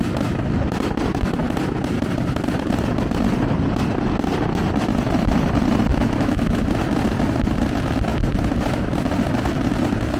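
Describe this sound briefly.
Fireworks barrage: a loud, dense rapid crackle of many small bangs over a steady low rumble.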